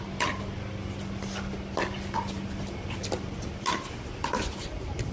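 Pickleball rally: paddles striking a plastic pickleball, sharp single pops every one to two seconds, the loudest near the end. A player's short vocal call follows just before the end.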